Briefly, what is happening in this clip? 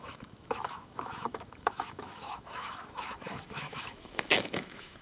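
Crinkling and rustling of a food packet as it is handled and emptied into a dog's bowl, among scattered clicks and taps.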